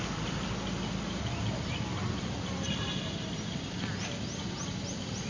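Low steady hiss of hot oil with mustard seeds in a clay pot, before the seeds begin to pop. A bird chirps quickly several times near the end.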